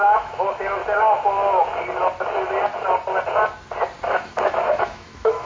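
A person's voice received over a 2-metre FM amateur transceiver's loudspeaker, thin and narrow-band like radio speech, as another station transmits on the net. The talk breaks off briefly near the end.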